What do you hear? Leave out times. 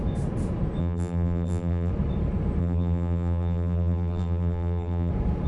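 Inside a single-deck bus on the move: steady engine and road rumble with a whine that wavers up and down in pitch.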